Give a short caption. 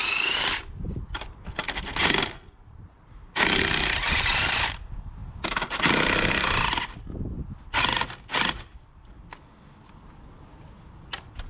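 Cordless power tool, an impact wrench or electric ratchet, running in a series of short runs.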